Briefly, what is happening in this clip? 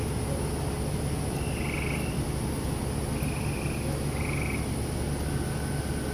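Frogs calling.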